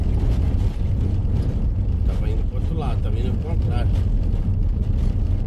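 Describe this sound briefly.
Steady low rumble of a Mercedes-Benz Sprinter van's engine and tyres, heard from inside the cab while driving.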